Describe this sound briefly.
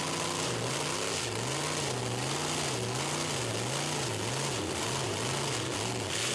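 Lifted mud-bog pickup trucks' engines revving hard while their big tires spin through deep mud.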